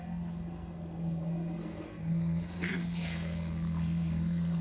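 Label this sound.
car engine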